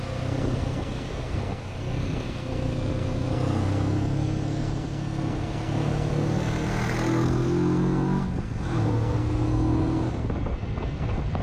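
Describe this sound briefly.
Motorcycle engine accelerating through the gears.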